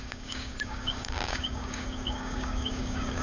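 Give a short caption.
Mountain bike rolling along a dirt road.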